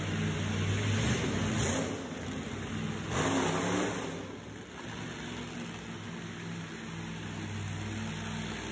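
Monster truck engines running and revving across the arena floor, with two louder surges of revving about one and a half and three and a half seconds in.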